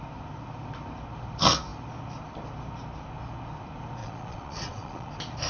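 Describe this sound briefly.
A man's stifled laughter, held in behind a hand.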